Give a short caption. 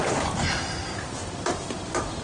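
Rope being pulled taut over stacked lumber: several scraping, rubbing pulls as it drags across the boards.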